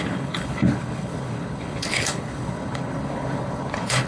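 Desk handling of paper, a clear plastic binder sleeve and a handheld clear tape dispenser: a few light taps and rustles, a quick run of clicks as tape is pulled off the roll, then one sharp snap near the end, the loudest sound, as the tape is torn off on the dispenser's blade.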